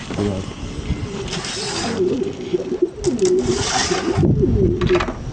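Buchón pouter pigeons cooing repeatedly in their loft, with two brief rustling noises about one and a half and three and a half seconds in.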